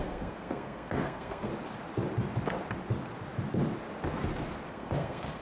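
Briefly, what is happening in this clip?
Handling noise from a person shifting on a canvas laid over a wooden floor: half a dozen scattered soft knocks and taps against a quiet room.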